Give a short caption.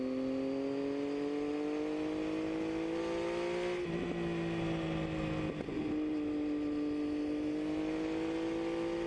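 Triumph Tiger 800's inline-three engine through a LeoVince aftermarket exhaust, under way on the road.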